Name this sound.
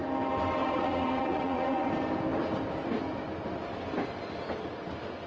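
train horn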